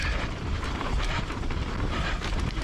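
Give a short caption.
Wind buffeting the microphone as a mountain bike is ridden along a dirt trail, with the bike rattling and knocking over rough ground. Steady and loud, with brief lulls.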